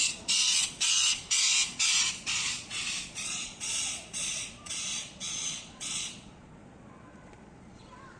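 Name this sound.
parrot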